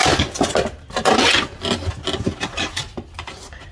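Corrugated cardboard shipping box being torn open and handled: rough ripping and scraping of cardboard, loudest in the first second and a half, then quieter rustling and rubbing as the book is pulled out.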